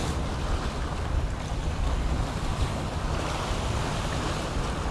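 Seawater washing and splashing against the granite rocks of a jetty, with wind buffeting the microphone in a steady low rumble.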